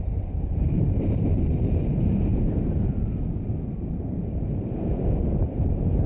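Loud, steady wind noise buffeting a GoPro's microphone as a paraglider flies through the air.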